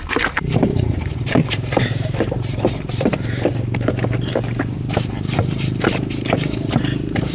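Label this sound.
knocking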